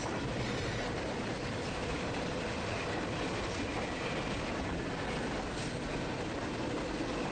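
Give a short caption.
Freight train cars rolling steadily past close by: a loud continuous rumble with wheels clacking over rail joints and a faint high wheel squeal at times.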